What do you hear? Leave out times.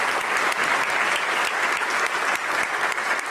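Audience applauding.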